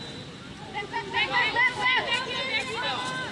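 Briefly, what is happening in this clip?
Field hockey sticks cracking against the ball in sharp single hits on an artificial-turf pitch.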